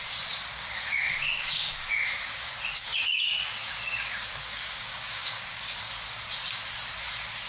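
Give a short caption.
A chorus of several wild birds: many short high chirps and whistled notes overlapping.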